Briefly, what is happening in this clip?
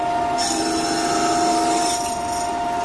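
CNC lathe spindle carrying an 80 mm 72-tooth HSS slitting saw spins up with a rising whine to about 1500 rpm and runs steadily.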